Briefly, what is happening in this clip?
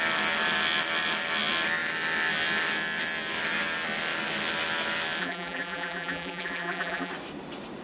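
Electric pet clipper buzzing steadily as it trims the fur on a Pomeranian's paw pads.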